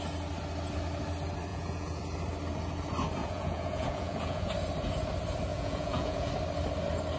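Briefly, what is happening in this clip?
Liebherr PR 746 crawler dozer pushing a load of earth with its blade: the diesel engine runs steadily under load, with the clatter of the steel tracks and a steady whine over the low engine hum.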